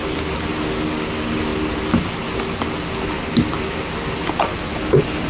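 A plastic spoon clicking and scraping against the plastic tray of a self-heating instant rice bowl, four short knocks spread through the second half, over a faint steady hum.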